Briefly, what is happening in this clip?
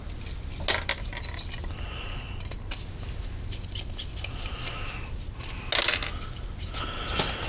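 Hand screwdriver backing small screws out of a circuit board, with scattered light clicks of metal screws and parts being handled and a few sharp knocks.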